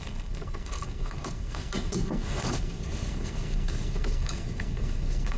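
Irregular small clicks and taps of a light switch's metal mounting strap and copper wire being handled as the ground wire is hooked onto the switch's ground screw, over a low steady hum.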